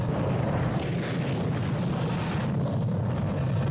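Loud, steady rumble of wind and aircraft noise on the microphone, heavy in the low end and without a clear pitch.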